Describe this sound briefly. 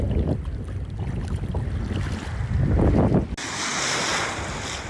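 Wind buffeting the microphone in strong gusts over water at the shore.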